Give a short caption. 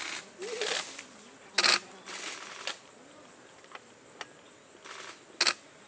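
A steady high-pitched insect drone runs throughout.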